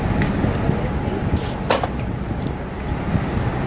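Steady rumble of city street traffic, with one sharp click about two seconds in.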